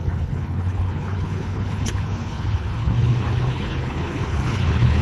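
Street traffic: a steady low rumble of passing vehicles that grows louder toward the end, with one short click about two seconds in.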